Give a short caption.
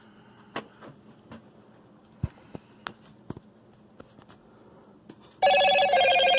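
Scattered sharp clicks and knocks as a small low-temperature-difference Stirling engine and a mug of hot water are handled on a wooden table.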